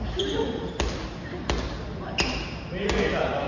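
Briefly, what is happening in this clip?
Soft volleyball rally in an echoing gymnasium: repeated slaps of hands and forearms hitting the soft ball, sneakers squeaking on the wooden floor, and players calling out between hits.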